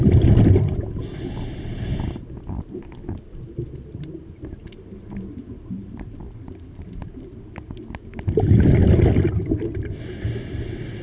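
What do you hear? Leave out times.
Scuba diver breathing through a regulator underwater.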